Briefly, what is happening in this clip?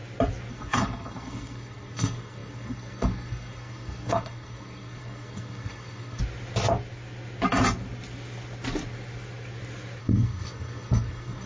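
Chef's knife cutting through whole yellow onions and knocking down onto an end-grain wooden cutting board.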